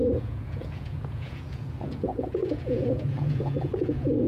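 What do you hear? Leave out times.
Domestic pigeons cooing in repeated throaty phrases.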